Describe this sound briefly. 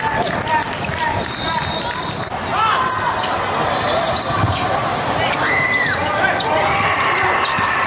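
Basketball game sounds on a hardwood court: a ball bouncing repeatedly, mixed with indistinct players' voices and shouts.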